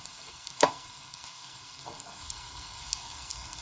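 Salsa verde sizzling faintly in a hot pot on the stove, with one sharp clink of a utensil against the pot about half a second in and a few light taps later.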